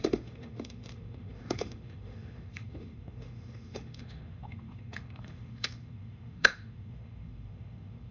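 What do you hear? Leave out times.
Teeth biting and crunching a hard-candy lollipop.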